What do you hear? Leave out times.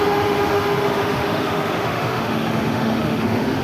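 KRDI diesel railcar set rolling slowly past at close range: a steady noise of wheels on rail and machinery hum.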